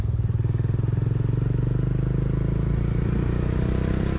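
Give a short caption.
Motorcycle engine running at road speed under a steady rush of noise, heard from the pillion.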